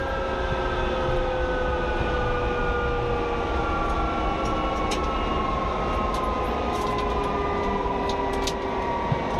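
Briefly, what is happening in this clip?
General Electric J79 turbojet of a jet-powered semi truck winding down after a run.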